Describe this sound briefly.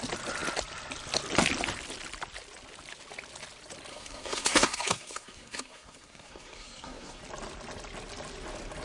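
Thick liquid sludge of acid-dissolved remains pouring and dripping from a broken ceiling onto a debris-strewn floor.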